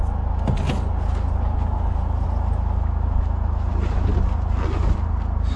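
Steady low engine hum, with scattered light scrapes and clicks of gear being handled in a storage drawer.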